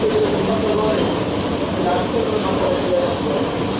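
Indistinct voices talking over a steady background hum, with a short sharp click at the very end.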